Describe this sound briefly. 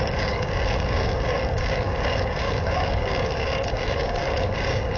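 Steady rolling noise of a fixed-gear bicycle riding on pavement, tyre and drivetrain hum mixed with wind rush.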